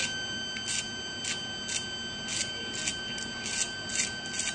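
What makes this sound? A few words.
electrocautery unit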